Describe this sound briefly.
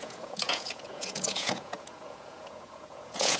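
A pen scratching on the paper of a Moleskine notebook, with page rustling and handling close to the microphone.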